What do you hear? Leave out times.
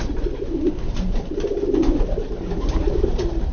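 Many racing pigeons cooing together, their low coos overlapping and wavering without a break: the courtship and nest-box cooing of a breeding loft at pairing time. A wing flutter is heard now and then as a bird takes off.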